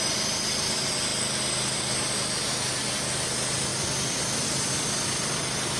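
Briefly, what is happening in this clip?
Wood-Mizer portable band sawmill running. The engine idles.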